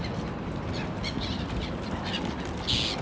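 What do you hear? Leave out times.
Small birds chirping again and again.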